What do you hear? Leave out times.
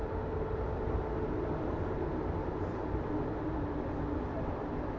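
Rubber-tyred automated metro train running along its guideway.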